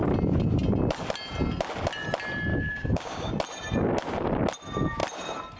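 A pistol fired in a quick string of about a dozen shots at steel targets, several hits answered by the clang and brief ring of the steel plates.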